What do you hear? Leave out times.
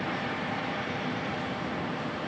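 John Deere S790 combine running steadily while harvesting soybeans and unloading on the go: a loud, even mechanical drone from its engine and threshing machinery.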